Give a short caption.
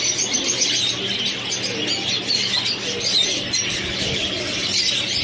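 Many caged birds chirping and chattering all at once, budgerigars among them, over a steady low hum.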